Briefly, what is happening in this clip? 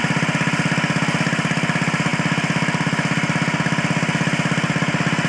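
Riding garden tractor's engine running steadily.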